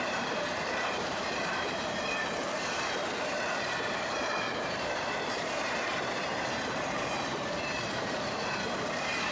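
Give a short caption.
CSX double-stack intermodal train rolling past, its mostly empty well cars giving a steady rumble and clatter of wheels over the rail, with thin wavering squeals from the wheels throughout.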